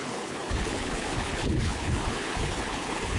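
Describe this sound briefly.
Shallow stream running over rocks: a steady, even rushing of water.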